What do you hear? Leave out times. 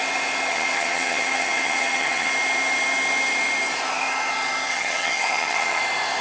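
Handheld hair dryer with a concentrator nozzle running steadily: an even rush of air with a steady high whine from its motor, blowing thinned pour paint across a wood round.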